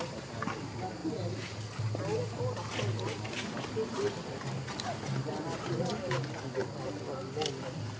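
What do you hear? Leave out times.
Many soft, wavering macaque calls overlap throughout, with scattered faint clicks and a steady low hum underneath.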